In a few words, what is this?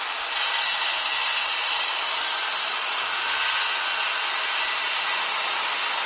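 circular saw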